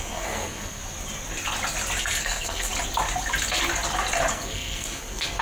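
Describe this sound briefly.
Water poured from a plastic jug over a person's hands and splashing into a plastic basin during handwashing.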